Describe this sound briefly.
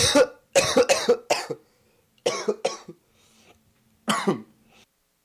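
A man's harsh, strained vocal cries in four loud outbursts.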